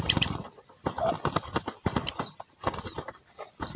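Spotted dove's wings flapping in repeated bursts of rapid fluttering strokes, with short pauses between them.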